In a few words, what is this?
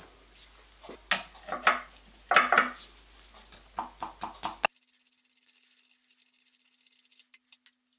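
milling arbor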